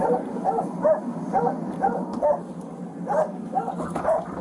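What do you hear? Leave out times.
A pack of feral dogs barking and yipping over and over.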